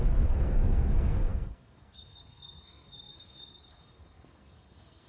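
A motorhome driving, with a loud, low road and engine rumble that cuts off suddenly under two seconds in. It gives way to a quiet outdoor background with faint, high-pitched chirping.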